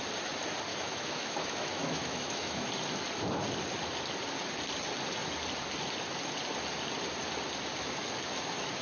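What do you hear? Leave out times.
Steady rain falling on roof tiles and leaves, an even hiss throughout.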